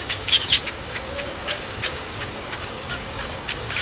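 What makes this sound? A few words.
birds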